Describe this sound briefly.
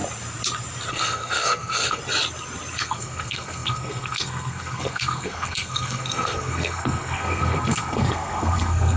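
Close-miked eating by hand: chewing and many sharp, irregular wet mouth clicks, with fingers mixing rice and cabbage-pea sabji on a steel plate.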